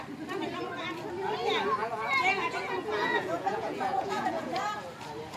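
A group of people chattering, many voices talking over one another at once.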